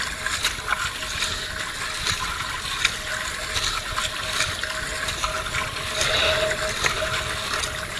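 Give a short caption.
Kayak paddle strokes dipping and splashing at a steady, regular pace, with water washing past the hull of a moving kayak. A faint steady tone sits underneath.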